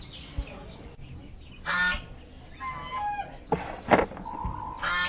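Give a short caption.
Geese honking.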